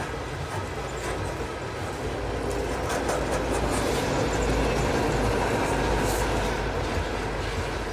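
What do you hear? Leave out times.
Loaded coal hopper cars of a freight train rolling past slowly up a grade, wheels clicking over the rail joints with a faint steady wheel squeal.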